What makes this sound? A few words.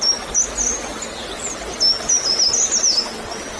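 bird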